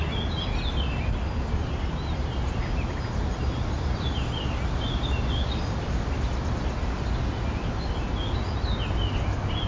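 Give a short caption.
Outdoor ambience.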